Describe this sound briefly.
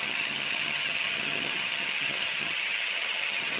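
Electric Maxkapen firewood saw starting up and running with a steady whine.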